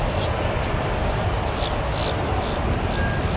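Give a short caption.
Steady distant rumble of an Airbus A350 jet airliner's engines on final approach, with birds chirping over it.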